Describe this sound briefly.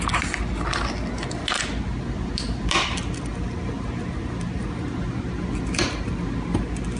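Hand ratchet clicking as it turns the silencer mounting bolt out of a dirt bike's exhaust.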